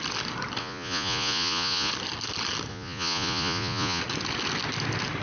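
Food packaging crinkling and rustling as it is handled, in a string of short crackles that ease off near the end.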